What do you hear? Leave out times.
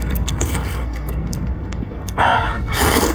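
A person slurping rice noodles out of broth from a bowl.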